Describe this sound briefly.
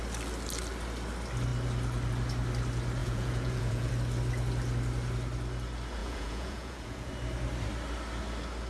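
A pot of red grapes boiling in water, with a steady bubbling hiss. Under it a strong low hum cuts out and comes back several times.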